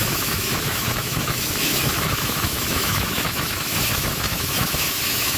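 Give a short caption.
Outboard motor of a river boat running steadily under way, with water rushing and spraying off the hull and wind buffeting the microphone.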